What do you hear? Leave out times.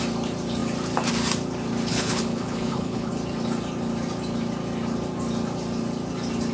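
Steady low hum with a faint hiss underneath.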